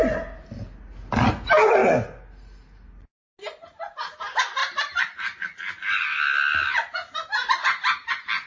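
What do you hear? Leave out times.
A yellow Labrador retriever gives two loud barks.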